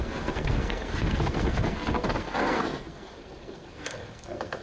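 Wind buffeting an action camera's microphone over the rumble of mountain bike tyres rolling on a wet dirt trail, easing off after about three seconds as the bike slows.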